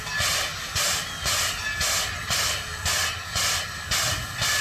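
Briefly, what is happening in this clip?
Standing steam locomotive Baldwin No. 26 working its air pump.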